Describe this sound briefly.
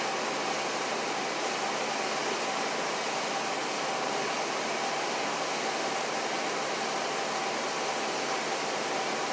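Steady cockpit drone of a light airplane's piston engine and propeller in flight, with a steady high tone running through it.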